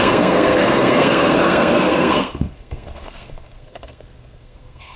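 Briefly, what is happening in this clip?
Small MAP gas hand torch burning with a steady rushing hiss as its flame is swept over freshly poured epoxy resin to pop air bubbles.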